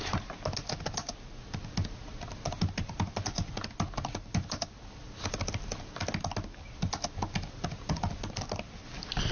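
Typing on a computer keyboard: several quick runs of keystrokes with short pauses between them, as a file name is entered.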